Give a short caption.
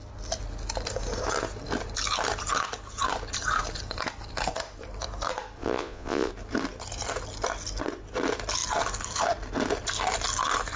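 A person biting into and chewing hard ice, a thin frosted disc frozen in a mould, making rapid, irregular crunches one after another.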